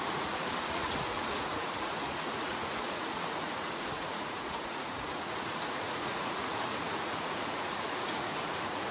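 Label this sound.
hailstorm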